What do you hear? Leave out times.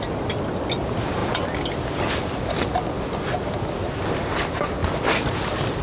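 Camp gear being handled: scattered clicks and knocks.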